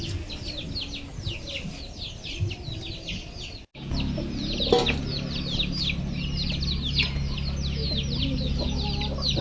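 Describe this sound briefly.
Chickens clucking amid dense, rapid chirping of small birds.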